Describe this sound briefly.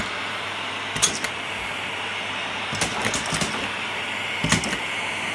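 Canister vacuum cleaner running steadily on carpet.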